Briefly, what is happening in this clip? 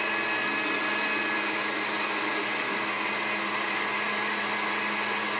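Countertop blender motor running steadily while it blends homemade mayonnaise.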